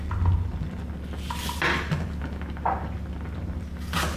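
A chef's knife chopping green onions on a wooden cutting board: a few irregular knocks of the blade on the board, the sharpest about one and a half seconds in. A steady low hum runs underneath.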